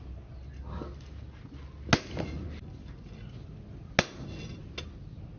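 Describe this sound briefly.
Sledgehammer blows on a hot-cut chisel held in tongs, cutting across a red-hot leaf spring on an anvil.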